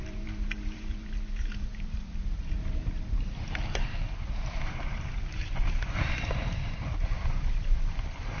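Wind rumbling on the microphone of a chest-mounted camera, with rustling and a few sharp knocks as the camera mount and a landing net are handled.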